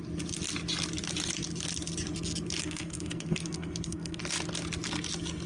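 Foil wrapper of a football trading-card pack crinkling in many small crackles as hands work it open.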